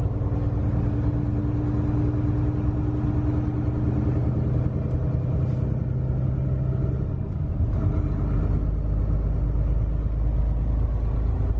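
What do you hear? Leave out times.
Semi-truck's diesel engine running steadily under way, a deep rumble with road noise as heard from the cab.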